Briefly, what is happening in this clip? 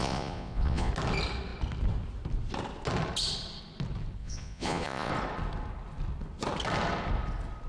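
Squash rally on a glass court.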